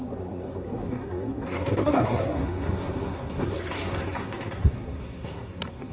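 Schindler elevator doors sliding open about two seconds in, over the steady low hum of the car. A few footsteps and a sharp thump follow as the rider steps out of the car.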